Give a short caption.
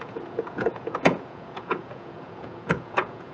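Plastic tail light housing of a 2015 Infiniti Q50 clicking and knocking irregularly against the body as the tight lamp is wiggled and pried loose, its retaining tabs snapping and rattling.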